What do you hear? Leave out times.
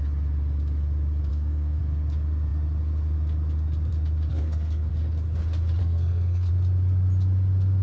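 MAZ-203 city bus under way, heard from inside the passenger cabin.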